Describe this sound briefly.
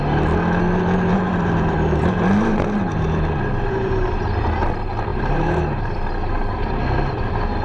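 Quad bike (ATV) engine running as it is ridden along a dirt trail, its pitch rising and falling again and again as the throttle is opened and eased off, over a steady rushing noise.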